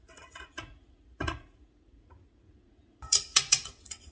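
Kitchen utensils clicking and clinking against dishes while batter ingredients are measured out: a few light ticks and a dull knock, then two quick runs of sharp, ringing taps near the end, about a second apart.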